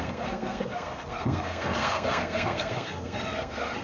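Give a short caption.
Vinegar poured out of a glass vase into a stainless-steel sink.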